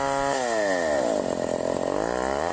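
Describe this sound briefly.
Two-stroke chainsaw ripping lengthwise along a large log.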